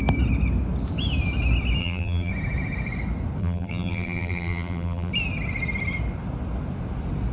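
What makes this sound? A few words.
bird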